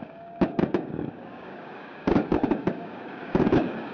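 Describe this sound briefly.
Fireworks display.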